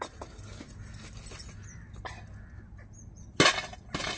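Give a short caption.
Glowing wood-fire embers ladled onto an aluminium pot lid to cook the biryani on dum: a metal ladle scrapes and clinks, and lumps of charcoal clatter onto the lid, in several bursts of sharp clinks.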